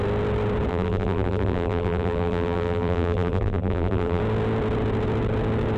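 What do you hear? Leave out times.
Compact speedcar's engine running hard at racing speed, heard loud from the cockpit, with a haze of tyre and dirt noise.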